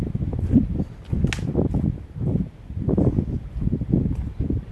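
Footsteps on a muddy track, a dull thud about twice a second, with jacket fabric rubbing over a phone microphone carried in a chest pocket. One sharp click comes about a second in.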